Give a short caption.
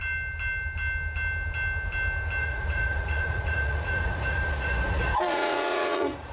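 Diesel freight train led by a G-class and an XR-class locomotive: a low engine rumble grows louder.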